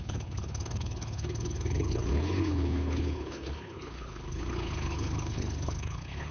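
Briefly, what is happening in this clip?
Motorcycle engine labouring over a rough, rocky dirt track.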